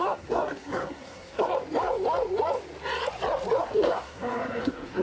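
A Presa Canario barking in a fast, continuous run, about two to three barks a second. It is barking aggressively at a person feinting at it to provoke it.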